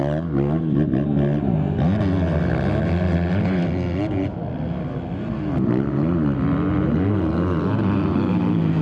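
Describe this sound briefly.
Motocross dirt bike engines racing, revving up and down in pitch over and over as the bikes accelerate through corners and over a jump, with more than one bike heard at once.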